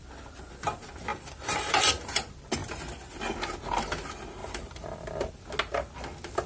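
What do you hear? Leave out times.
Hands rearranging power-supply cables inside a PC case: scattered small clicks and rustles of cables and connectors being handled.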